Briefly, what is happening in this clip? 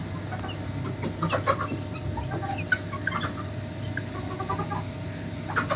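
Young Ayam Cemani chickens calling: many short, scattered calls from several birds at once, with a faint steady hum underneath.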